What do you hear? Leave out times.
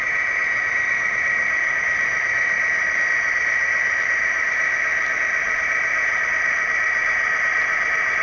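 Sound decoder of a Walthers HO EMD SD60 model locomotive playing its diesel engine sound through the model's small speaker, a steady running note with a high whine on top.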